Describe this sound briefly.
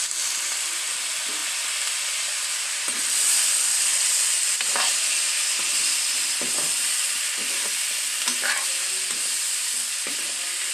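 Frying sizzle in a black iron wok (kadai): a lighter sizzle of onion-masala paste.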